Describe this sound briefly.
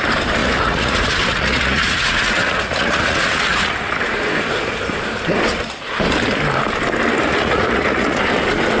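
Mountain bike ridden over rough, muddy trail. Tyre noise, chain and frame rattle, and wind buffeting the GoPro's microphone run together, broken by sharp knocks from bumps.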